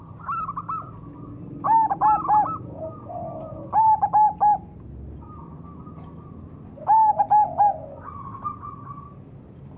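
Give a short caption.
Zebra doves (perkutut) cooing: several birds calling back and forth in overlapping runs of quick, soft coo notes. One louder, nearer bird breaks in several times.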